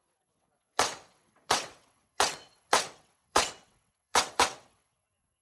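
Pistol shots: seven sharp reports starting about a second in, mostly about two-thirds of a second apart, with the last two fired as a quick pair.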